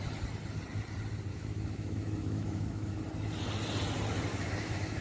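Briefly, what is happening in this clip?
A steady low motor drone, such as a distant motorboat engine, under wind and gentle surf on the shore.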